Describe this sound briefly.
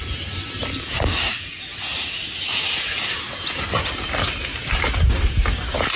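Hands working on a parked motorcycle with its engine off: scattered clicks and light knocks of handled parts, mixed with stretches of rustling like a plastic bag being handled.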